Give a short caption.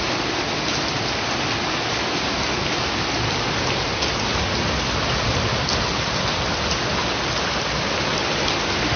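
Steady rain falling on a flooded street, drops splashing into standing water.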